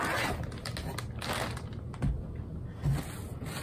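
Cardboard box and plastic packing being handled and rustled during unpacking, with a few soft knocks about two and three seconds in.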